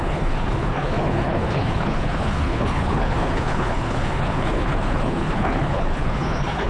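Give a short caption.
Steady road and traffic noise of a car driving slowly in traffic through a road tunnel, the sound of its own and surrounding vehicles' tyres and engines, with no clear breaks.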